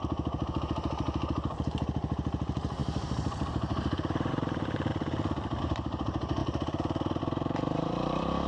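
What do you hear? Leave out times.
Honda CRF250X dirt bike's single-cylinder four-stroke engine under way on a trail.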